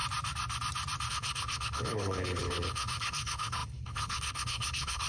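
A valve being hand-lapped against its seat in an Edelbrock aluminum cylinder head: a suction-cup lapping stick twisted back and forth, the valve face grinding on the seat through lapping compound in a quick, even gritty rhythm. A short pitched hum sounds about one and a half seconds in.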